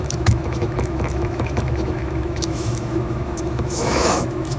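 Ballpoint pen writing on lined notebook paper: faint scratching strokes with a few light clicks, a sharper click about half a second in, and a longer scratch near the end as the words are underlined. A steady low hum sits underneath.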